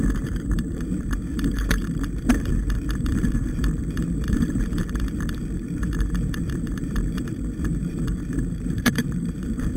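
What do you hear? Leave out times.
Mountain bike ridden along a dirt forest singletrack: a steady low rumble of tyres and wind buffeting the microphone, with a few sharp clicks and knocks as the bike rattles over bumps.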